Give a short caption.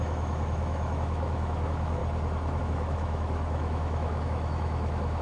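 Cessna 150H's Continental O-200 four-cylinder engine and propeller running steadily at low power on the ground, heard from inside the cockpit as an even, unchanging low hum.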